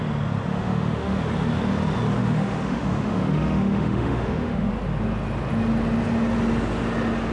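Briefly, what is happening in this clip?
City street traffic.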